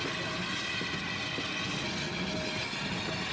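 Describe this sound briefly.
Caledonian Class 439 0-4-4T steam tank locomotive and its two coaches running past and pulling away, with a steady rumble and scattered clicks of the wheels over the rail joints.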